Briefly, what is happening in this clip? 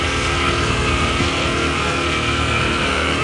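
Machinery running steadily: a constant hum made of many fixed tones, with a dense high hiss-like chatter above it that does not change.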